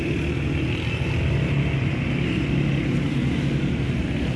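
Steady street traffic noise: vehicle engines running with an even low hum.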